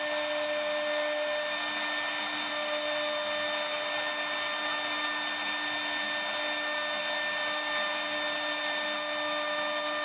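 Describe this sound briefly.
CNC router spindle cutting a relief carving into solid wood: a steady, high-pitched motor whine of several held tones over the hiss of the cutter, at an even level.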